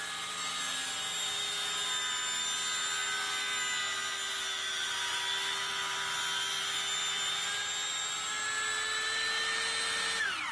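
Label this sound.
circular saw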